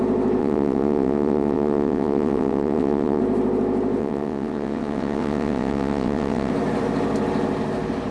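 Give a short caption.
Engine of a mowing-and-collecting boat (aquatic weed harvester) running steadily while its conveyor carries cut weeds: an even mechanical hum with a held tone.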